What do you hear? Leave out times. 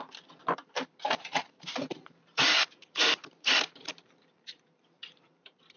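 A cordless DeWalt drill/driver in short bursts, backing screws out of a sheet-metal rack case, mixed with clinks and scrapes of screws and metal parts being handled.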